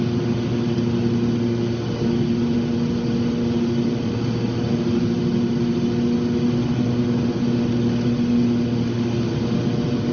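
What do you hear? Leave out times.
Twin turbocharged six-cylinder Continental engines and propellers of a Cessna 340 in cruise descent, heard inside the cabin as a steady drone with a slight wavering.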